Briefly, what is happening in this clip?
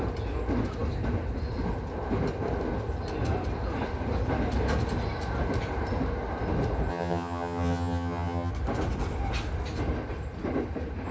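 Running noise inside a JR 209 series electric train car at speed: a steady rumble of wheels and running gear, with faint steady hum tones and repeated clicks as the wheels pass over rail joints.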